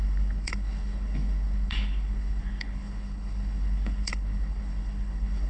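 Computer mouse clicks: two sharp clicks, one under a second in and one past the middle, with a couple of fainter clicks between. A steady low electrical hum runs under them.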